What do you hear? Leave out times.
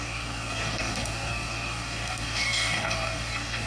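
JCB 3DX backhoe loader's diesel engine running steadily as the backhoe arm digs a pit, with a few short knocks and clanks from the working bucket and arm scattered through.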